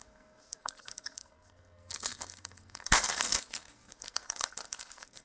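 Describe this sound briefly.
Foil wrapper of a Panini Contenders football card pack being torn open and crinkled by hand.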